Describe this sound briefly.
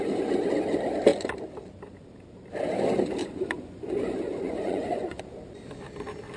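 Electric motor and geared drivetrain of a radio-controlled scale crawler truck whirring in several bursts of throttle as it climbs, falling away between bursts, with a few sharp clicks.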